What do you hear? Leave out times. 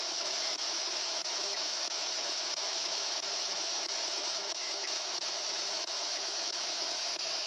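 Handheld spirit box, a radio scanner sweeping through stations, giving out a loud, steady hiss of static. Underground there is no broadcast coming in, so only white noise is heard.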